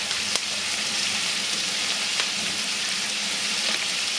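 Sliced onions, green chillies, dried red chillies and curry leaves sizzling steadily in hot oil in a frying pan as they sauté, with a few brief clicks.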